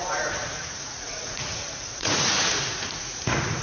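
A volleyball struck hard a little over two seconds in, a sharp smack ringing in the gym, then a softer ball contact about a second later. A brief voice near the start.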